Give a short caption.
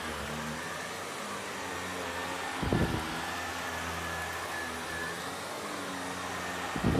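Upright vacuum cleaner running on a rug, its motor hum with a steady high whine, the pitch wavering up and down as it is pushed back and forth.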